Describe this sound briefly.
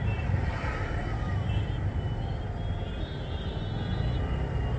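Steady running noise of an auto rickshaw's Bajaj four-stroke engine driving through a flooded street, its low rumble mixed with tyres going through standing water.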